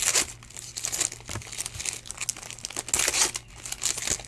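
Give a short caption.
Foil trading-card pack wrappers being torn open and crinkled in irregular bursts, with cards handled between them.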